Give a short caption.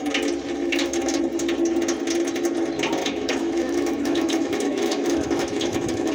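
Water from a foot-pedal-operated tap pouring into a stainless steel sink.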